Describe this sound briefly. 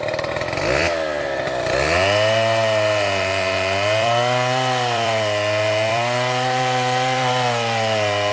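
A STIHL petrol chainsaw cutting into a tree trunk at high revs.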